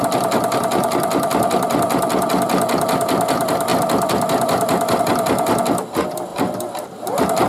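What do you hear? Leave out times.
Computerised embroidery machine stitching an applique outline into terry towelling: rapid, even needle strokes over a steady motor hum.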